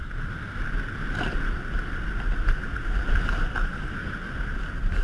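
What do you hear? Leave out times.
Snowboard sliding and scraping over snow, with wind rumbling on a body-worn action camera's microphone.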